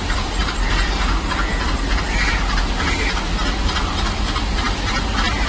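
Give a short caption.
Twin WDM3D diesel locomotives with ALCO 16-cylinder engines running at a distance as they haul a coal goods train slowly forward: a steady low rumble with a clattery edge.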